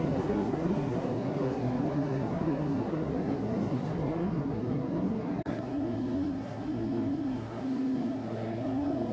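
Subway train running, a loud steady rush of wheel and rail noise. It breaks off suddenly a little over halfway through and gives way to a steadier hum with a tone that pulses on and off.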